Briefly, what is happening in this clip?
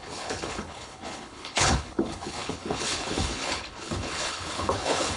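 Cardboard boxes scraping and rubbing as a boxed prop is slid out of its cardboard shipping carton.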